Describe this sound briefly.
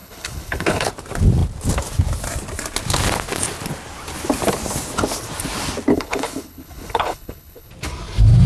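Footsteps, handling and a car door opening.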